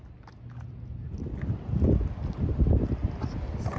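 Footsteps of someone walking on a sandy path, low thuds about two a second that begin about a second in and grow louder.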